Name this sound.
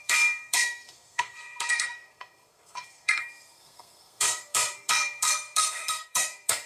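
hammer on anvil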